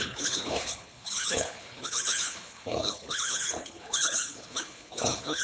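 Suckling piglets squealing again and again in high, wavering cries, over the low grunts of the sow nursing them.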